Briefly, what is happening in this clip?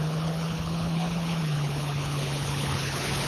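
Jet ski engine running as the craft heads out through the surf.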